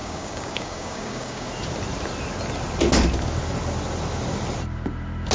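A door opening and then shutting with one loud knock about halfway through, over a steady background hiss; just before the end, a second, shorter knock of a door handle being worked.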